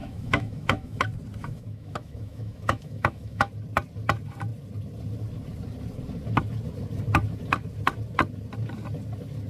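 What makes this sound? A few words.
kitchen utensils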